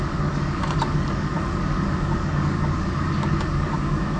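A steady low hum, with a few faint clicks as the gauge pod is handled.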